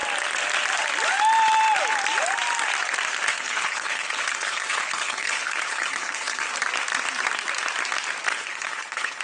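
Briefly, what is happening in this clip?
Audience applauding.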